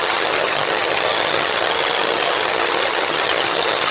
Soundscapes > Nature
Inland Nor'easter Wind and Rain
An hour of sounds from an approaching Nor'easter. It's mainly wind and rain with some crickets chirping in the background. My downstairs neighbors windchimes can be heard occasionally. I would have recorded more audio but wind driven rain was beginning to enter the condo unit! Recorded with a Zoom H6 Essential audio recorder. The recorder was placed indoors on top of a cheap Ikea table located behind a screen door. A small "camera umbrella" was used for rain shielding. Audio edited with Sony Vegas Pro 22.0 (Yes, it can edit audio) and AVS Audio editor.
nature, Noreaster, rain, weather, wind